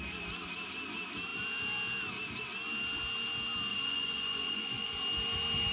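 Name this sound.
quadcopter motors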